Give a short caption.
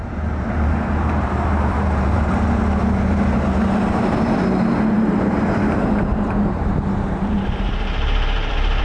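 Diesel engine of a Kenworth conventional logging truck running with a steady, loud drone.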